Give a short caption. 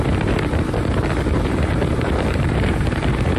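Wind buffeting the microphone of a moving motorcycle, with the bike's engine running steadily underneath.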